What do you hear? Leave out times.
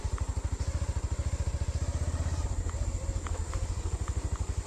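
Motorcycle engine running at low speed over a rough, muddy track.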